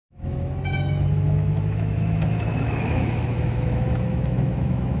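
A vehicle running on a wet road, heard from inside the cabin: a steady low engine drone under a hiss of tyres on wet tarmac. About a second in, a brief high-pitched tone sounds.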